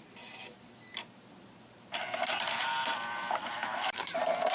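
Sony 10-disc CD changer mechanism running with its case open: a faint motor whir for about a second, a brief pause, then about three seconds of gear clatter and sharp clicks as the disc-loading carriage and levers shift along the magazine.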